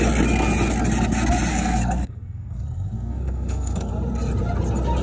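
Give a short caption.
Diesel engine of heavy earthmoving machinery running steadily under work.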